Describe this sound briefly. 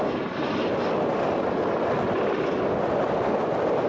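A Westland Sea King helicopter in flight, with its main rotor and twin Rolls-Royce Gnome turboshaft engines making a steady, loud noise as it passes.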